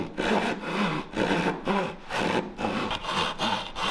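Japanese pull saw crosscutting a board, in steady back-and-forth strokes about two a second. The teeth cut on the pull stroke, and each stroke gives a rasp that rises and falls in pitch.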